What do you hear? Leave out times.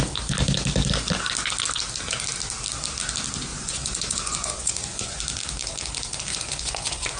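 Fast tapping with long acrylic fingernails close to the microphone.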